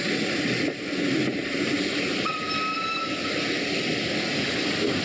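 Steam locomotive whistle sounding twice at one steady pitch: a blast of about a second roughly two seconds in, then a longer one starting near the end. Both sound over a steady hiss.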